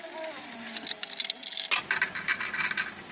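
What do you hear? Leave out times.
Scattered light metallic clicks and taps as parts of a mini lathe are handled: a steel rod is being fitted into the three-jaw chuck by hand.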